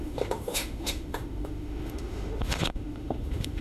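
A hand mixing dry flour in a stainless-steel bowl: soft scraping and rustling of the flour, with a few sharp clicks against the side of the bowl a little before three seconds in.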